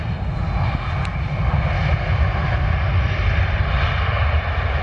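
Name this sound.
jet airliner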